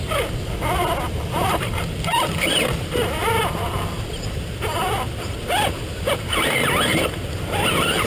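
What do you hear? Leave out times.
Axial Wraith RC rock crawler's electric motor whining in several short throttle bursts, some rising and falling in pitch, as it climbs and tips over rocks.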